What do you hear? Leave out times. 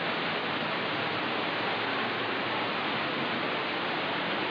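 Waterfall pouring close by, heard from behind the falling curtain of water: a loud, steady rush of water with no let-up.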